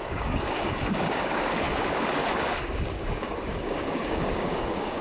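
Wind buffeting the microphone, with small waves washing up on a sandy beach.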